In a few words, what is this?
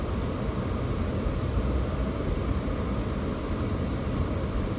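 car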